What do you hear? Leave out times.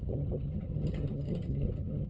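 Dacia Duster rally car driven at speed, heard from inside the stripped, caged cabin: a steady, loud drone of engine and road noise, with scattered knocks and rattles throughout.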